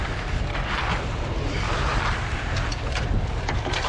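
Wind buffeting the microphone with a steady low rumble, over the rasp of a hand screed being dragged across wet concrete, with scraping strokes about a second in and again around two seconds in, then a few short knocks near the end.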